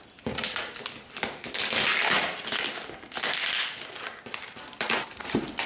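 Packing tape being peeled and ripped off a cardboard box by hand, in several long pulls.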